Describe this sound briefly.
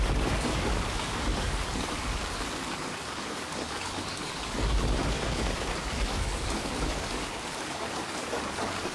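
Very heavy rain falling steadily.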